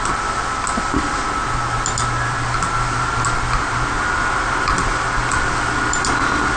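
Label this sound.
computer mouse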